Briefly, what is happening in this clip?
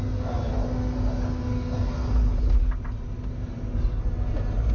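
Electric Cat 320 Z-Line excavator working, heard from inside the cab: a steady low rumble with a constant hum from its electric drive and hydraulics, and a few small knocks.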